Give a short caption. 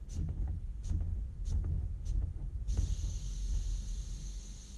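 Rebuilt Holley electric fuel pump running on the bench, powered through hand-held leads.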